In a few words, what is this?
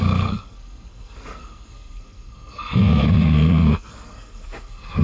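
dog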